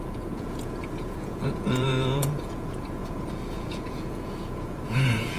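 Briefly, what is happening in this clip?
A man chewing a mouthful of Jamaican patty.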